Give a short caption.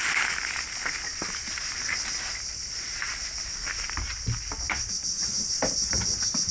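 Dense insect chorus.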